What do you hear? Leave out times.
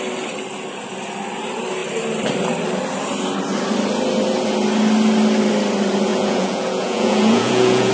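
Engine of a Hyundai Galloper 4x4 SUV pulling slowly along a muddy track, the revs rising and falling with the throttle and the sound growing louder as the vehicle approaches.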